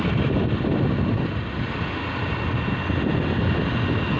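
Steady wind rush over the microphone mixed with road and engine noise from riding through traffic.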